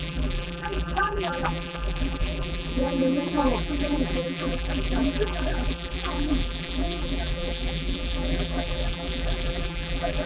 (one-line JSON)
{"title": "Wugu Dist., New Taipei City, Taiwan - In the bike lane", "date": "2012-07-06 18:17:00", "description": "In the bike lane, Cicada sounds, Bicycle\nZoom H4n+ Rode NT4", "latitude": "25.11", "longitude": "121.46", "timezone": "Asia/Taipei"}